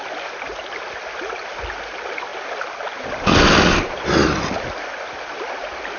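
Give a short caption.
Amur leopard snarling.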